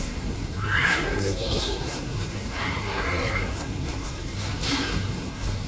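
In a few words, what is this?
drawing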